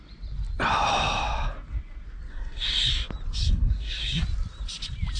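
Wind buffeting the microphone in a steady low rumble, with one loud pitched cry lasting about a second, starting about a second in, and a few faint clicks and short hisses later on.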